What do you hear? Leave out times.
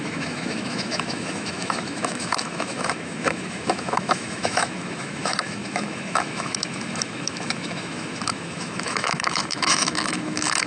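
Border Terrier chewing a crumpled plastic water bottle: irregular crackling and crinkling of the plastic under its teeth.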